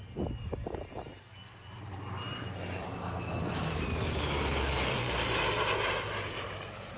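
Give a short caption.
Formation flyby of an F-35A jet with a P-51 Mustang and a P-38 Lightning.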